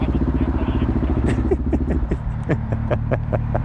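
Motorcycle engine idling close by: a steady, rapid low pulse as the bike creeps in at walking pace and stops.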